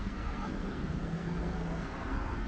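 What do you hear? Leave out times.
Steady low rumble of road traffic, with faint distant voices.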